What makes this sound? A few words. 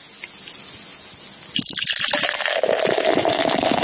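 beer pour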